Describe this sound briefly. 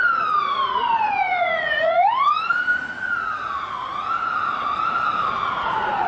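Several emergency-vehicle sirens wailing at once, their rising and falling sweeps overlapping.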